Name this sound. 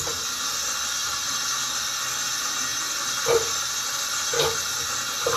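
water tap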